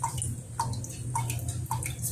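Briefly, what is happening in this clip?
Water dripping from a tap into a stainless steel basin of water.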